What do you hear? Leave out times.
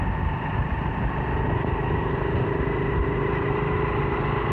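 Steady running of a road vehicle's engine with tyre and road noise while travelling along.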